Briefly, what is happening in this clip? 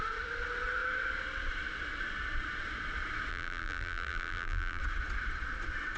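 Electric go-kart motor whining at speed, its pitch rising and falling with the throttle, over a low rumble.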